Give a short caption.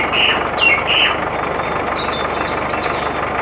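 Remote-control toy road roller running steadily over gravel.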